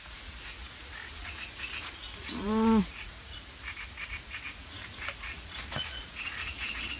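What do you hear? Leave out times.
Small birds chirping in short, repeated high notes.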